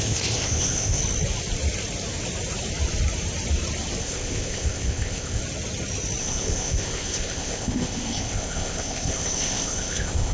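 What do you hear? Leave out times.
Outdoor ambience dominated by a steady, high-pitched insect chorus, with a pulsing tone that comes and goes.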